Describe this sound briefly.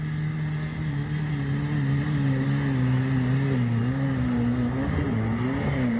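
Engine of a red tube-frame off-road prototype working under load up a steep, rutted dirt hill climb.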